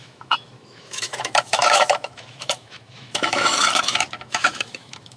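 Metal camping cook pot and lid clinking and scraping as the nested stove kit is unpacked from the pot: a few single clicks and two longer stretches of rattling, about a second each.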